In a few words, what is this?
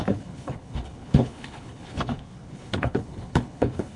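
door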